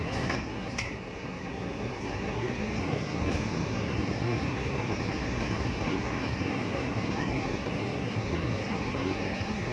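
Parcel train wagons rolling past at close range: a steady rumble of wheels on rail, with two sharp clinks about half a second in.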